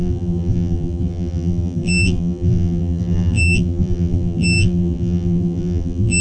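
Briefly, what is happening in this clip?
Handheld OBD2 code reader beeping at each button press, about nine short high beeps at uneven intervals as its menus are stepped through. Under them, the steady low rumble of the car's engine idling, heard inside the cabin.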